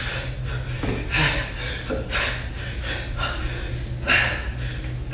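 A man breathing hard in short, forceful breaths, about one a second, in time with the repetitions of an exercise, over a steady low hum.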